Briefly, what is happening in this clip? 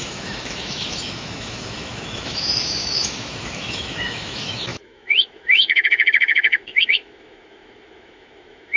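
Birds chirping over a steady rushing hiss.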